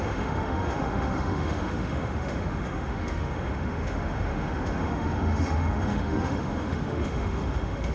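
Steady city street traffic noise with a heavy low rumble of passing vehicles, and a faint high tick repeating about every 0.8 seconds.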